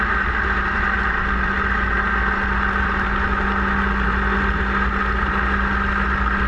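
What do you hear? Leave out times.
Kubota BX sub-compact tractor's three-cylinder diesel engine running steadily while it drives a front-mounted snowblower through heavy snow, with a steady high whine over the low engine rumble.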